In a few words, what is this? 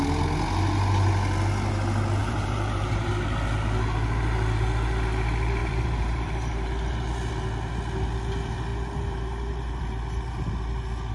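tractor engine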